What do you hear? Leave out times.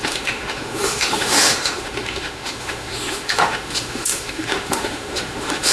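Chopsticks and utensils clinking against ceramic bowls and a stainless steel pot during a meal: scattered light clicks and a few louder noisy bursts.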